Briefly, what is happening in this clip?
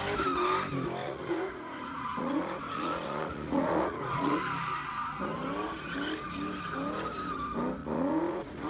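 Car doing donuts.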